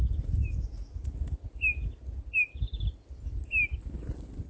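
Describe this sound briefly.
Small songbirds chirping.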